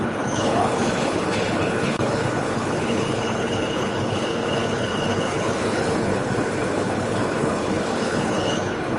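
Union BFT 102 CNC horizontal borer's spindle drive running at speed: a steady mechanical running sound with a faint whine and thin high tones that come and go.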